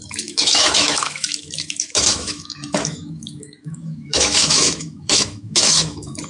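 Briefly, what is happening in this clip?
A perforated metal ladle stirring freshly watered-down chicken gravy in a metal pot.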